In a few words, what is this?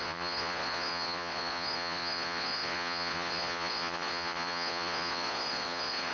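cricket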